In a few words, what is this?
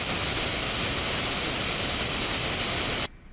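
static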